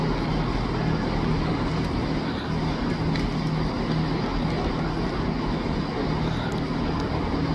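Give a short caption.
Railway station platform ambience: a steady low engine hum and rumble from trains, with faint voices in the background.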